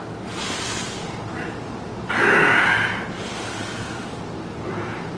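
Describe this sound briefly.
A lifter breathing hard while bench pressing a 225 lb barbell: a few short, forceful exhalations through the nose and mouth as he works through the reps.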